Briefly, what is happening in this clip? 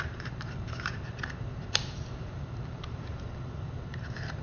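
Duct-taped tin sheet being worked by hand and trimmed: a few scattered sharp clicks and snips.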